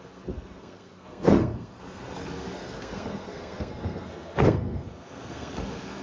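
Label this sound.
body hitting mat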